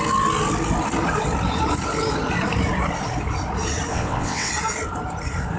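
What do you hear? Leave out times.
Street traffic noise heard from a bicycle riding along a city road.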